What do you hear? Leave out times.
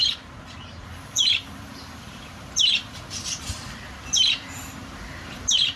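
Pet lovebirds calling.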